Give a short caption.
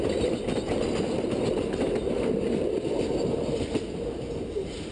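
Puffing Billy narrow-gauge steam train (2-6-2T locomotive 6A and its carriages and wagons) approaching a camera set between the rails.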